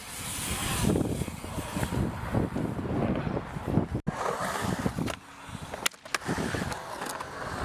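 BMX tyres and skateboard wheels rolling on a concrete skatepark bowl, a loud steady rumble. After a break about four seconds in, a few sharp clacks of the skateboard on the concrete come around six seconds in.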